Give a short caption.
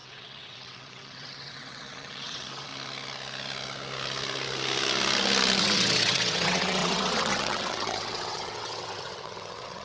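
De Havilland Tiger Moth biplanes making two low passes.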